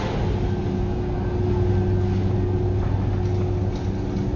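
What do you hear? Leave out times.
Steady low machinery hum of a warehouse store's refrigeration and ventilation under a background of store noise.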